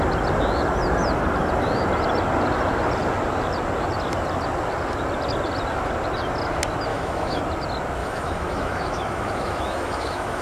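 Twin-engine jet airliner rolling out on the runway after landing, a steady rush of engine and air noise that eases off slightly. Many small birds chirp high above it throughout, and there is a single sharp click about six and a half seconds in.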